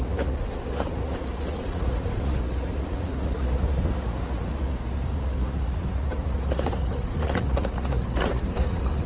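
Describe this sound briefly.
Street traffic heard from a moving bicycle: engines of passing cars with a steady low rumble, wind on the camera microphone, and scattered sharp clicks and knocks.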